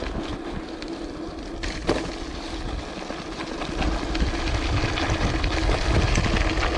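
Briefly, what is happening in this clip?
Wind buffeting the microphone and mountain bike tyres rolling over a gravel and dirt track on a downhill run.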